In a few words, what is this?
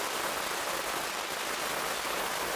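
ambience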